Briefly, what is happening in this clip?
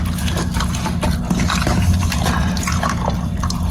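A dog eating soft wet food from a stainless steel bowl: faint, irregular smacking and licking clicks over a low steady hum.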